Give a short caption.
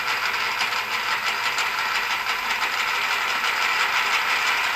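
Milling machine running at 315 RPM under power feed, drilling into a 4340 chromoly steel blank.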